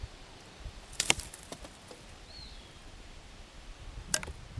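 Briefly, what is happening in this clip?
Someone moving through woodland undergrowth with a handheld camera, with two sharp snaps of twigs or branches.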